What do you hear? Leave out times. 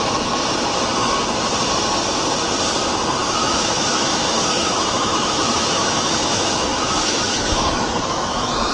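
Hand-held BernzOmatic TS4000 torch flame burning with a steady hiss as it heats a seized nut on a cast-iron lathe change gear.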